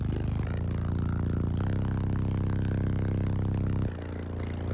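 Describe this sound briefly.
A wall of fifteen 15-inch subwoofers playing loud, deep bass inside the vehicle cabin.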